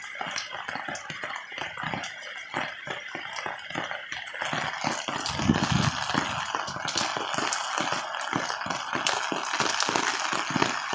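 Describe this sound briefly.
Heavy rain falling.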